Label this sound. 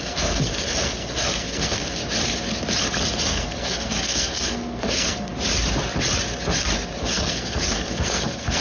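lint roller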